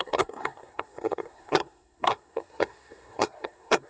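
GoPro camera rattling in its loosely secured base-plate mount: irregular sharp clicks and knocks, about three a second, over a rustling of movement.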